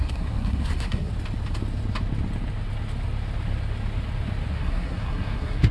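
A Cessna 172's piston engine and propeller run with a steady, low drone, heard from inside the cabin. A brief thump near the end is the loudest moment.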